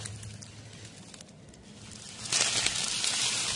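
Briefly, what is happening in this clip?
Dry grass and fallen leaves rustling and crackling under the filmer's feet and hands.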